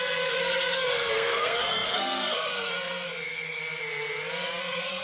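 Brushless motors and propellers of an FPV freestyle quadcopter (T-Motor Velox V2207 2550KV) whining, the pitch shifting with throttle. The pitch dips and wavers about one and a half to two and a half seconds in, stays lower through the middle, and climbs again near the end.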